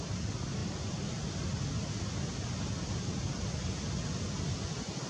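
Steady, even hiss of outdoor background noise, brightest in the high range, with no distinct sounds standing out.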